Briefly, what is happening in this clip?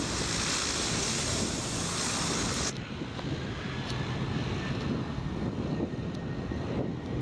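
Airplane engines running loudly, a dense hiss with a thin high whine over a low rumble.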